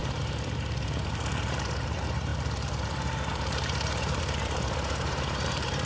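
Propeller engines of two vintage light aircraft, one of them a radial, idling as the planes taxi. They make a steady, low, even drone.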